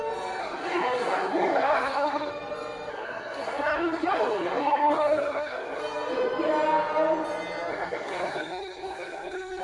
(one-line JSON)
{"title": "壯圍番社同安廟, Zhuangwei Township, Yilan County - Inside the temple", "date": "2016-11-18 14:55:00", "description": "Inside the temple", "latitude": "24.73", "longitude": "121.82", "altitude": "5", "timezone": "Asia/Taipei"}